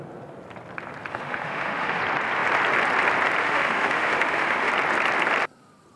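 Large crowd applauding, building over the first two seconds to steady clapping, then cut off abruptly near the end.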